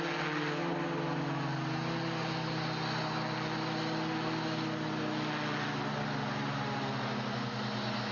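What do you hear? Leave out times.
Cal Fire OV-10A Bronco's twin Garrett T76 turboprops running as the plane taxis out, a steady multi-tone propeller drone.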